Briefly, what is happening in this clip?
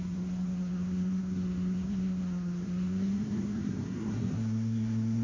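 Lamborghini Reventón's 6.5-litre V12 idling steadily, wavering a little in pitch.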